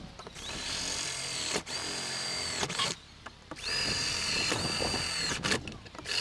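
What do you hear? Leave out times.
Cordless drill run in three bursts, each winding up to a steady high whine and winding back down, with sharp clicks between the bursts.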